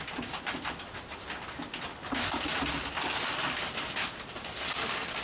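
Clear plastic wrapping crinkling and rustling as it is pulled off foam model parts, in irregular crackles, louder for a second or so about two seconds in.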